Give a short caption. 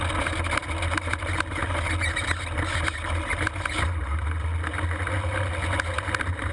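Sprint car engine idling with a steady low rumble, heard through the onboard camera.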